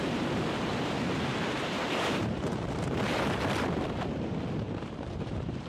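Rushing freefall wind buffeting the microphone during a tandem skydive, easing about four and a half seconds in as the parachute opens.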